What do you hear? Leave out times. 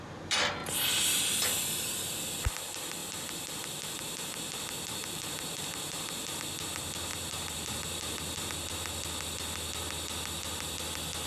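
Chin Shui TIG-200P TIG welding arc: it strikes with a sharp crack, runs as a hiss.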